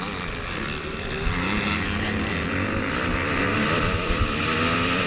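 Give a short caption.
Motocross bike engine heard from on board, revving up and down through the gears at racing speed.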